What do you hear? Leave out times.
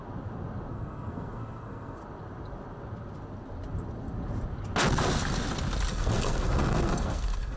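Car cabin road noise while driving.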